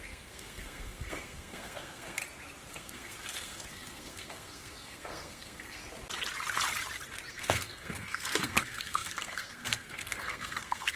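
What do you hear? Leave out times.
Hands washing cabbage and lettuce leaves in a steel basin of water.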